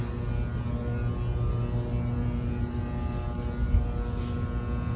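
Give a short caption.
Steady low hum of a large, empty indoor building.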